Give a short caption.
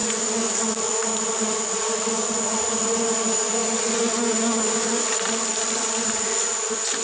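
Mandaçaia stingless bees (Melipona quadrifasciata) buzzing steadily at a hive entrance: a busy colony with strong flight traffic.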